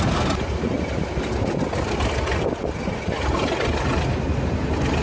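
Model freight train rolling past: a low rumble with a few faint clicks as the wagons' wheels go by. A louder steady noise cuts off abruptly about half a second in.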